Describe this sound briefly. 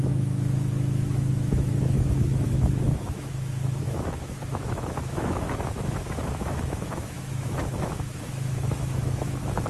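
Wakeboard boat's engine running steadily at towing speed, a low hum, mixed with wind buffeting the microphone and the churning wake.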